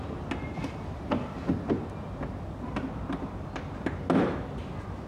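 Plastic front wheel-arch liner being handled and its plastic push clips pressed into place by hand: a string of light clicks and taps, with one much louder snap about four seconds in.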